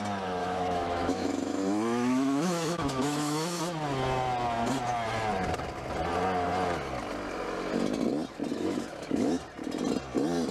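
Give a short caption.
Yamaha YZ dirt bike engine being ridden hard, revving up and dropping back again and again as the throttle is opened and shut.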